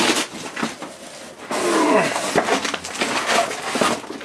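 Large cardboard shipping box scraping and rustling, with knocks, as a solar panel is slid out of it.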